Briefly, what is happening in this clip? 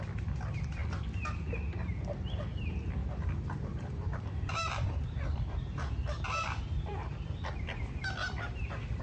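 A flock of flamingos calling: a constant run of short calls from many birds.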